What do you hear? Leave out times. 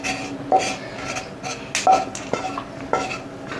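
Wooden spatula scraping sautéed grated coconut out of a pan onto a stainless steel plate: a series of irregular light knocks, each with a short metallic ring.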